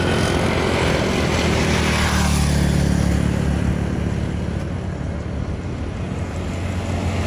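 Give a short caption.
Jet airliners on landing approach.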